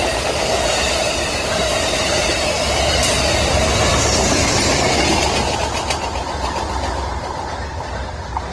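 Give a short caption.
A train running past.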